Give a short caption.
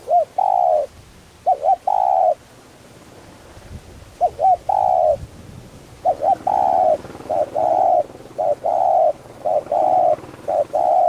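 Spotted dove cooing.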